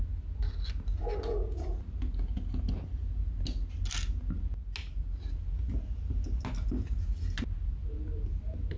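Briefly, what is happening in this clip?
Plastic clips of a PS4 DualShock 4 controller shell clicking and snapping as the two halves are pried apart with a plastic pry tool. It is an irregular string of sharp clicks.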